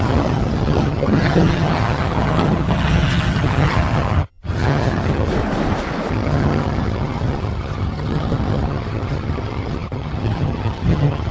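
Lake waves washing and splashing against icy shoreline rocks, with wind buffeting the microphone. The sound cuts out for an instant about four and a half seconds in.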